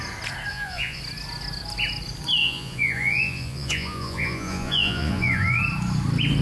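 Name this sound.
animal calls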